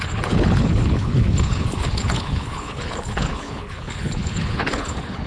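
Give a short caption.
Hardtail e-mountain bike riding downhill over a dry, leaf-covered forest trail: tyres rolling through leaves and dirt under a steady rumble, with many short clattering knocks from the unsuspended frame and drivetrain over bumps and roots.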